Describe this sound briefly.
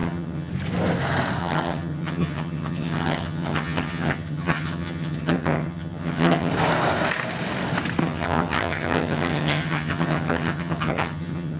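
A wooden plank scraping and knocking inside a concrete tomb niche, raking out crumbled debris, with repeated uneven scrapes and sharp cracks of wood and rubble.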